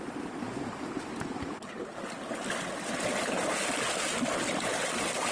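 Water splashing and sloshing as people wade quickly through shallow pond water, starting about halfway in and louder from then on.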